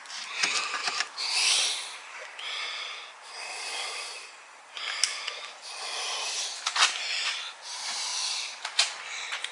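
A person breathing loudly close to the microphone in slow repeated breaths. A few sharp clicks come from the metal backing plate and its bolts being handled against the door, one about four and a half seconds in, then two more about two seconds apart.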